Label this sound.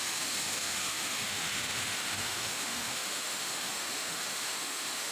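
rain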